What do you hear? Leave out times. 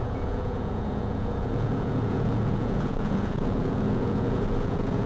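Mercedes-Benz Citaro G articulated city bus's diesel engine idling steadily while the bus stands still.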